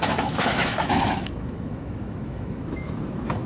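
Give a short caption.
Skateboard knocking and scraping on a metal stair handrail.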